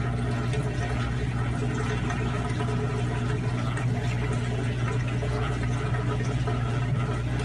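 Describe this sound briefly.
Aquarium filter running: steady water flow over a low, even hum.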